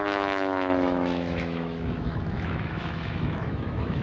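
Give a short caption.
Pitts Special aerobatic biplane's propeller engine running through a display.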